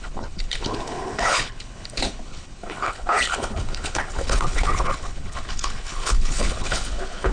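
Clear plastic shrink wrap being torn off a sealed trading-card hobby box and crumpled in the hand: irregular crackling and tearing, loudest about four and a half seconds in and again near seven.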